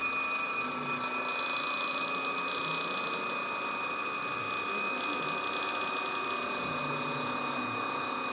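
Small battery-powered electric motors spinning the fans in a homemade model airliner's engine nacelles: a steady whine.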